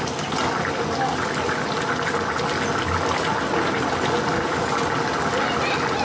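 Thick chicken and chana dal curry simmering and bubbling steadily in a metal pot on the stove. A single light knock, like a utensil against the pot, comes about half a second in.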